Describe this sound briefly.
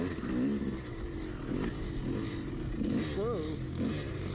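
Yamaha YZ250 two-stroke dirt bike engine revving hard and easing off over and over.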